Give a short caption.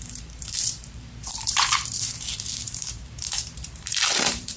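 Hard plastic toy capsules being handled and opened: scattered clicks and snaps, with crinkling, rustling stretches.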